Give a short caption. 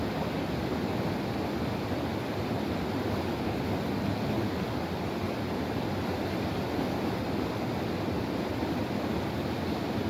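Fast-flowing stream rushing over a rocky bed in a stone-walled channel: a steady, even rush of white water.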